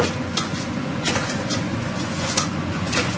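Light clinks and knocks of stainless-steel pots and utensils over a steady kitchen hum, with a louder ringing clatter near the end.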